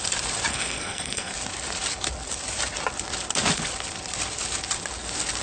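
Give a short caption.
A small fire being lit and fed with dry twigs and lichen.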